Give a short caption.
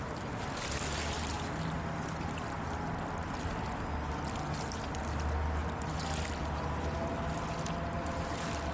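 Water splashing and running under a steady low engine hum, with brief surges of hiss now and then.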